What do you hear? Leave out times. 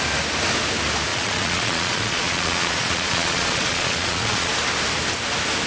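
Heavy rain pouring down in a steady, loud hiss.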